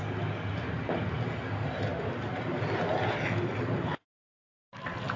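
Thick tomato sauce cooking in a pan on a high gas flame while a wooden spoon stirs it: a steady low hiss and bubbling. The sound cuts out completely for under a second near the end.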